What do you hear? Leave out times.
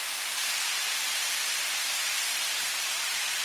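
A small mountain-stream waterfall rushing over rock ledges.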